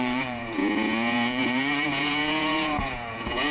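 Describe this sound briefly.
Honda CR85 two-stroke dirt bike engine, heard from the rider's helmet.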